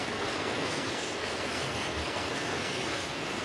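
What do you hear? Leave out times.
Freight train of open coal wagons behind an EWS Class 66 diesel locomotive rolling past: a steady loud rumble and clatter of steel wheels over the rail joints.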